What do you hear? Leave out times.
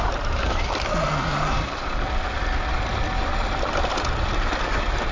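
Electric dirt bike being ridden on a rough dirt trail: a faint motor whine that rises and falls with speed, under a heavy wind rumble on the microphone, with scattered knocks from the bumpy ground.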